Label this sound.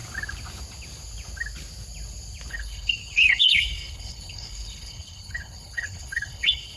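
bulbul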